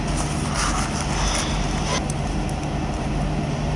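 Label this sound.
knife scraping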